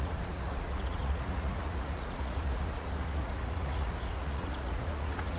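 Steady low rumble of outdoor background noise, with a few faint high chirps.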